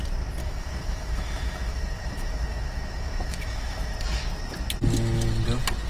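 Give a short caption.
Plastic wiring connectors and a gauge cluster being handled and clipped into a truck dashboard.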